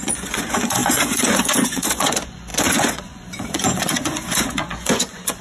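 Tools and packaged kits clattering and clunking in a metal toolbox drawer as a hand rummages through it: irregular knocks and rattles, the loudest about one and a half seconds in.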